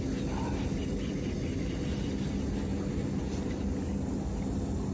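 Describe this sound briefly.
A steady low mechanical drone with a constant hum, unchanging throughout.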